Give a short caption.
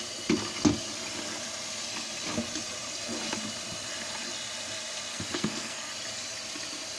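Kitchen faucet running into a pot of live blue crabs in a stainless steel sink, the water splashing steadily as the crabs are rinsed.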